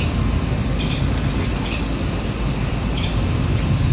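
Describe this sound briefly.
Summer insect chorus.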